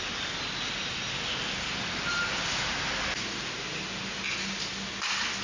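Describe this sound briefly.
Steady street traffic noise.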